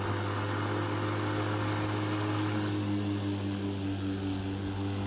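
Ryobi 20-inch 13-amp corded electric push mower running steadily at full speed: an even motor hum with the whir of the spinning blade.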